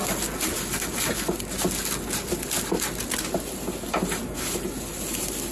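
Dry timothy hay rustling and crackling as a bunch of it is handled and trimmed with scissors, with scattered sharp clicks.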